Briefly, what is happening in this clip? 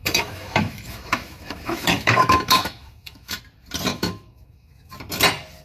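Scattered metallic clinks and knocks of hand tools and parts being handled under a car during a motor mount replacement, coming in short clusters with quieter gaps between, over a faint low hum.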